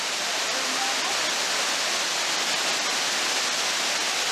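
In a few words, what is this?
waterfall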